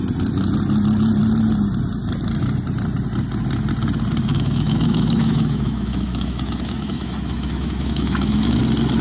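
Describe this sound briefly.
Modified mini pulling tractors' engines running hard under load while dragging a weight sled.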